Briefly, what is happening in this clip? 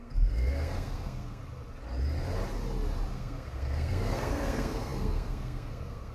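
MAN TGM 18.340 truck's six-cylinder diesel idling steadily, heard from inside the cab.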